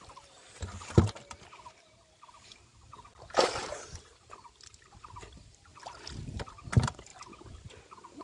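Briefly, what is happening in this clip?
Hands sloshing and splashing through shallow muddy water in a mud fish trap while grabbing catfish.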